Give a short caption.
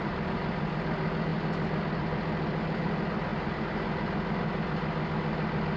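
Crane's diesel engine idling steadily at an even pitch.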